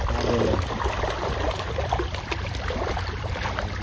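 Water trickling and splashing, with many small irregular ticks and a steady low rumble underneath.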